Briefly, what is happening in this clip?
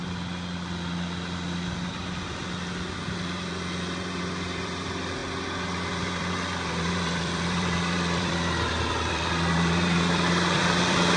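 Kubota M6040SU tractor's diesel engine running steadily as it pulls a rotary tiller through a wet paddy field, growing steadily louder as it comes close.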